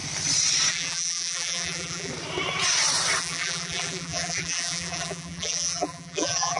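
Water poured onto hot spice paste in a metal kadai, hissing and sizzling loudly for about a second. Then a metal spatula scrapes and clicks against the pan as the wet masala is stirred, in quick uneven strokes.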